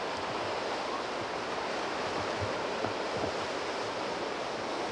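Steady rush of running water, an even unbroken noise, with a few faint low thuds near the middle.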